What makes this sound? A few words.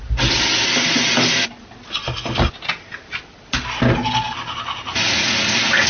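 sink tap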